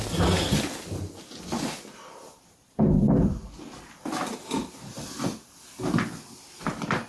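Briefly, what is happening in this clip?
Irregular knocks, thuds and scuffs of footsteps and handling noise as the camera is carried through a debris-strewn room.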